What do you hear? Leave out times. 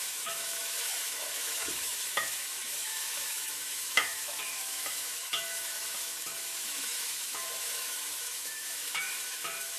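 Chopped tomatoes with onion, garlic, ginger and green chillies sizzling in hot oil in a nonstick pan. A wooden spatula stirs them, knocking and scraping against the pan again and again over the steady sizzle.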